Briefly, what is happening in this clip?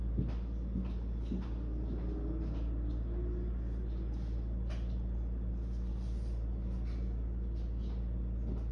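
Steady low hum with scattered faint clicks and small knocks: the room tone of an open speakerphone line while the call waits silently on hold.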